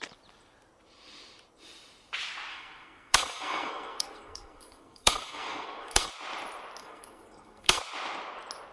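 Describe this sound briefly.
Glock 19 9mm pistol firing 115-grain full-metal-jacket rounds in slow, deliberate fire: about ten shots.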